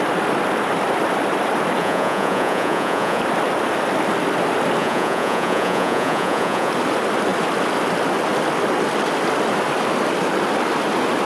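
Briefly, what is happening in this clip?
Stream water rushing and splashing over boulders in small cascades, a steady, even rush.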